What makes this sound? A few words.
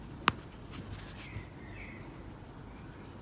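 crochet hook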